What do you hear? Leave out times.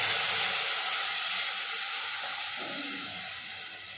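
Milk poured into hot ghee and oil in a pressure cooker.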